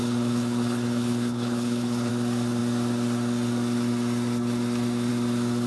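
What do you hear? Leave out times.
Strauch Mad Batt'r electric drum carder running, its motor giving a steady, even hum.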